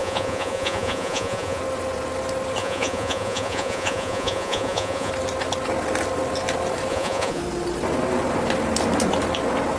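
Close-up eating sounds of soft donuts being bitten and chewed: scattered wet mouth clicks and smacks over a faint steady hum.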